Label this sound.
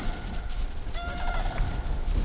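bird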